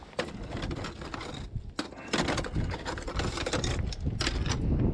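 Scallop shells clattering and scraping together in a plastic bucket as a hand rummages through them, a run of irregular sharp clicks, over a low wind rumble on the microphone.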